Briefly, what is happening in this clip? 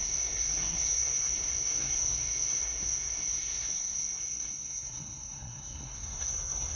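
Crickets singing at night: a steady high-pitched trill.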